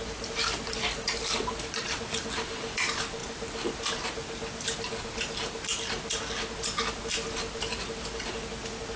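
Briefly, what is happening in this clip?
Close-miked eating sounds.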